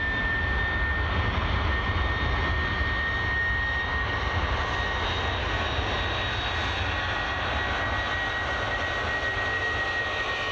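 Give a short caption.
Airbus A330-300 jet engines at take-off power through the take-off roll and lift-off.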